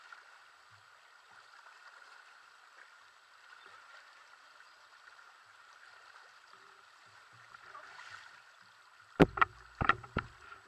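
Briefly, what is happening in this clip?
Shallow river water rushing and splashing around bare feet wading through the current.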